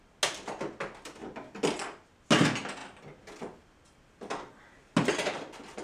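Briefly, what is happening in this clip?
Plastic Lego bricks clicking and clattering in irregular bursts as a large Lego model is pulled apart by hand and the pieces are set down on the table.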